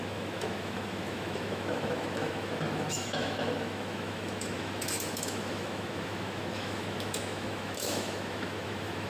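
Scattered short metallic clicks and clinks of pliers and small parts being handled on a vacuum circuit breaker's operating mechanism, loudest about three and a half seconds in, over a steady low hum.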